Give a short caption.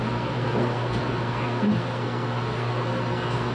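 A steady low hum fills the room while a fork makes a few faint clicks against a plate as the fried fish is picked apart.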